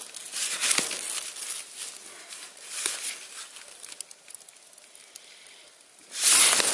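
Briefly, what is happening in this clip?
Rustling and crinkling of hammock fabric and wrappers as someone shifts and handles things, in short scratchy strokes.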